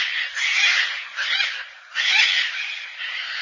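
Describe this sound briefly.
Gang-gang cockatoo calling.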